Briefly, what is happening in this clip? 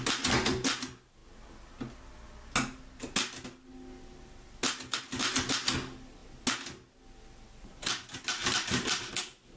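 Manual typewriter being typed on.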